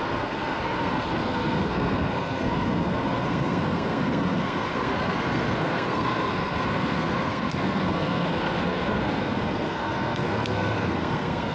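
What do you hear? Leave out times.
Dual hub motors of a Solar FF Lite electric scooter whining under way, the pitch drifting with speed over a steady rush of road noise.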